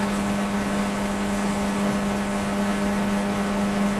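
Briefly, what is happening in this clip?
Steady electrical mains hum in the recording, a low buzz with many overtones that does not change.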